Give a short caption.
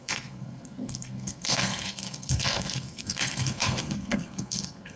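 A bar of soap cut into a grid of tiny cubes being broken apart with the fingers and scraped with a utility-knife blade: irregular crisp clicks and crackles as the little cubes snap off and fall. There are several longer runs of crumbling and scraping.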